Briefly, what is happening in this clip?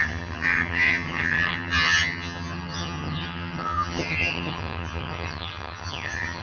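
African grey parrot making a scattered string of calls: short whistles that glide up or down in pitch, chirps and clicks, with pauses between them.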